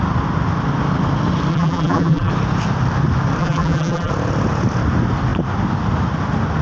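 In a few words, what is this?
traffic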